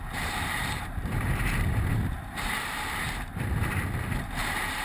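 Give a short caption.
Steady rush of wind over a helmet-mounted camera, with the hum of a downhill mountain bike's tyres rolling fast on asphalt.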